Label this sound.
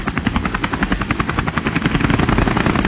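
drone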